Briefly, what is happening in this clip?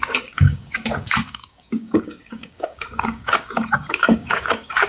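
Close-miked mouth sounds of a person eating adobo chicken neck with her fingers: wet chewing and lip smacks in an irregular series of short clicks.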